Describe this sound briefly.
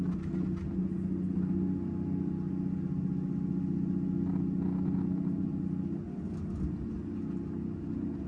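Hyundai 330 excavator's diesel engine and hydraulics running steadily under load as it digs, swings and dumps loads into a dump truck, with occasional short clanks and rattles.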